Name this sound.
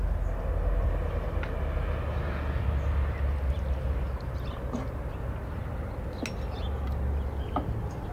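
serving utensils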